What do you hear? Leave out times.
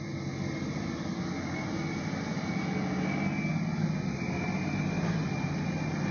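Off-road 4x4 engines running at low revs as lifted trucks crawl one after another over a rough trail.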